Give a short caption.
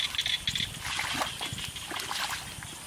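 Muddy water sloshing and splashing as people wade through a shallow ditch and grope in the mud with their hands for fish, with irregular wet slaps and squelches.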